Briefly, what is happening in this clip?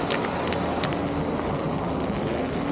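Begode MTen4 electric unicycle riding on pavement: a steady rolling rumble from the tyre and a hum from the hub motor that comes and goes, with wind rushing over the microphone.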